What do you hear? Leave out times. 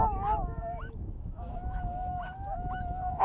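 Sled dogs (huskies) standing in harness at a halt, howling and yelping: long wavering howls mixed with short yips and barks, several dogs overlapping. This is the noise a stopped team makes when it is eager to run again.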